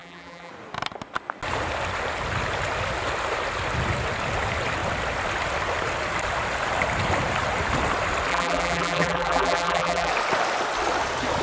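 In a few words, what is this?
river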